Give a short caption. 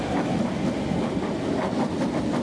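CP Class 3400 electric multiple unit running past along the platform.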